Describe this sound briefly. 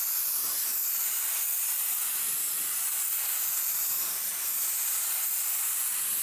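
Gravity-feed spray gun hissing steadily as compressed air atomises clear coat during spray passes.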